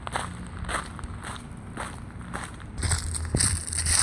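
Footsteps walking on a paved trail covered with dry fallen leaves, crunching about twice a second, with a louder steady rustle of leaves near the end.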